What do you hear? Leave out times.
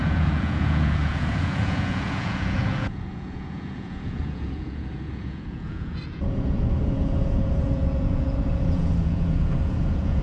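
Diesel tractor pulling a liquid-manure tanker, its engine running steadily.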